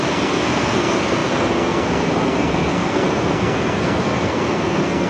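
Loud, steady noise of a ship's engine-room machinery running, a dense din with a low steady hum under it. It comes in suddenly near the start, on stepping out of the quieter control room into the engine room.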